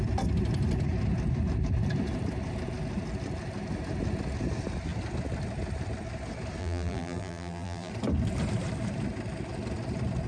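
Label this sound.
outboard motor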